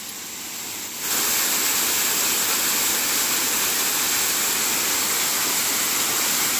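Small waterfall pouring down a rock face: a steady rush of falling water that jumps suddenly louder about a second in, then holds level.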